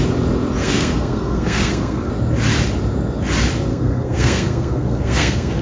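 Rhythmic swishes of a broom sweeping a paved path, one stroke about every second, over a steady low rumble.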